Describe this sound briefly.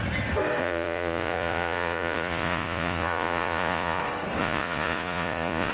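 Amtrak Silver Star locomotive's multi-chime air horn giving a horn show: many short and long blasts.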